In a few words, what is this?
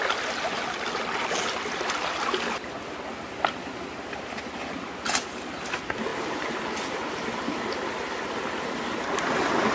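stream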